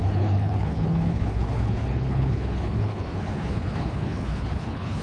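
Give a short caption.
Airbus A320-232 with IAE V2500 turbofans passing high overhead: a steady, low jet rumble with slowly shifting deep drones in it.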